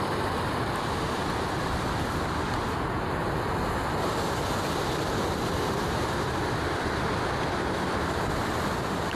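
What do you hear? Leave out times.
Ocean surf washing steadily, with some wind noise on the microphone.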